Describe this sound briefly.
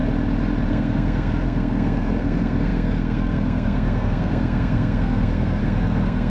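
Honda CBR1000RR's inline-four engine idling steadily, heard from a camera mounted on the bike.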